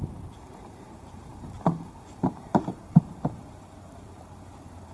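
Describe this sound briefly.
A Kentucky Mountain mare's hooves knocking on a round pedestal platform as she steps up onto it.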